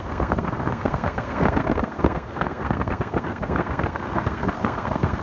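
Wind buffeting the microphone aboard a Yamaha AR210 jet boat under way: a loud, ragged rushing over the boat's running noise on the water.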